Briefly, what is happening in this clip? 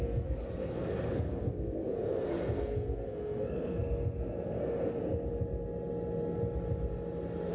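Sound-therapy meditation drone.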